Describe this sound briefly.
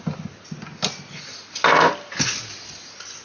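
A few light clicks and knocks as a threaded rod is fitted and tightened into a drill press chuck.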